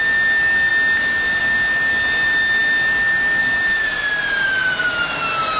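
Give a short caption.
F-16 jet engine running on a ground test stand: a loud rushing roar under a high whine.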